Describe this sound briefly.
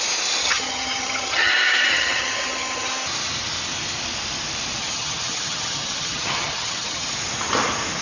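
Aerosol spray hissing as cleaner is sprayed onto an automatic transmission's exposed valve body, in two long, steady stretches.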